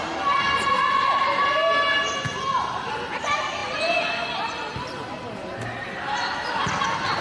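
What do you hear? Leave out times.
Live futsal play on an indoor court: the ball is kicked and bounces on the hard floor with sharp knocks, and players' shoes squeak, with voices echoing in the hall.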